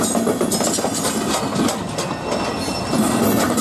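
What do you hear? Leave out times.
A train running past on the line.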